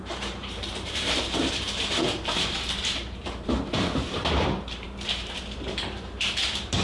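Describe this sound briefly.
Refrigerator door opened and things shifted and knocked about inside it.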